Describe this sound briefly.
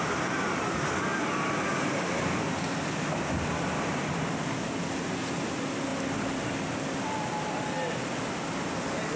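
A large forklift's engine running steadily as it drives, in a loud, even mechanical din with a few faint pitched whines over it.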